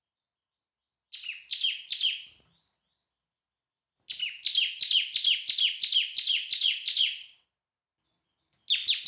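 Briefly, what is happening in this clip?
Caged bar-winged prinia (ciblek) singing loudly.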